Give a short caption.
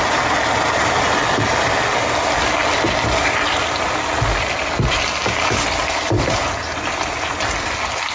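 Pork and long beans sizzling in a nonstick frying pan while a wooden spatula stirs them.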